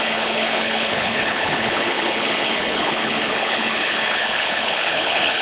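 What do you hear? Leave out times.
High-speed electric spindle of a CNC aluminium profile drilling and milling machine running as it drills and mills holes in an aluminium profile.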